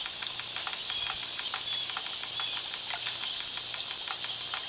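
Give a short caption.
Small floating solar fountain in a concrete bird bath, its jet of water falling back in an irregular patter of droplet ticks on the water surface, over a steady high hiss.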